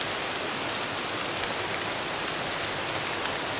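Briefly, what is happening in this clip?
Steady even hiss of a pack of mountain-bike tyres rolling on a paved road, with a few faint clicks.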